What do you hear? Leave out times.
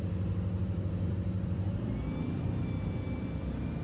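A 2020 Moomba wakeboat's 6.2-litre Raptor 400 inboard V8 running underway, heard from the helm.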